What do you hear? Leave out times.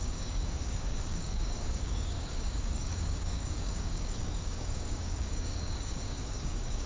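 Insect chorus of steady, high-pitched trilling, with a low rumble underneath.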